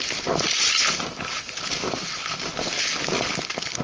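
Leaves and brush swishing against the hiker and camera, with twigs crackling and snapping underfoot, as someone pushes on foot through dense forest undergrowth of ferns and saplings.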